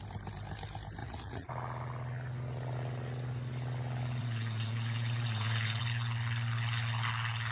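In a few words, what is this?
aircraft engine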